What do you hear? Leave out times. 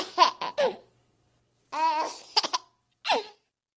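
A baby giggling and babbling in four short bursts, with silent gaps between them.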